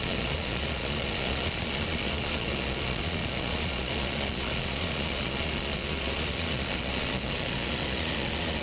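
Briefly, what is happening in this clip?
A Ducati superbike's L-twin engine running at speed under steady throttle, over a constant rush of wind and road noise.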